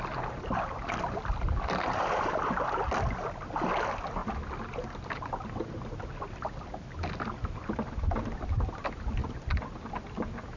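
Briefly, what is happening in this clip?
Water lapping and slapping against a small wooden outrigger boat drifting at sea.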